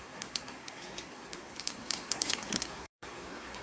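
Foil booster-pack wrapper crinkling and being torn open by hand: faint, scattered crackles and small clicks. The sound drops out to silence for a moment about three seconds in.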